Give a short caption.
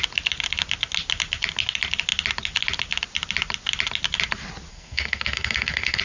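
Typing on a foamless Mode 65 mechanical keyboard with relubed Gateron Oil King linear switches, an isolated top-mounted carbon fiber plate and GMK ABS keycaps. A single keystroke comes first.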